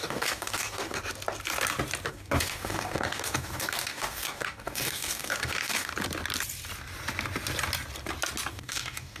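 Clear plastic blister pack crinkling and crackling as its cardboard backing card is peeled and torn away, a dense run of irregular crackles and clicks.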